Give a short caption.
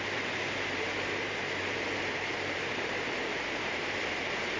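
Cockpit noise of a small single-engine Cessna on final approach: a steady engine and propeller drone under loud rushing airflow.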